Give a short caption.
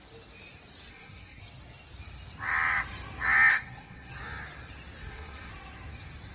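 Birds calling.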